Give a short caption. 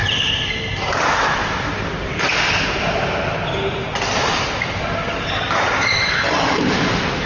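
Badminton rackets hitting shuttlecocks.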